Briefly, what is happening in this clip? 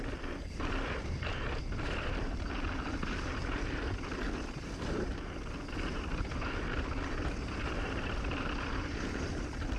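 Mountain bike descending a dirt trail, heard from a GoPro action camera: a steady rush of wind on the microphone and tyres on dirt, with frequent knocks and rattles from the bike over the ground.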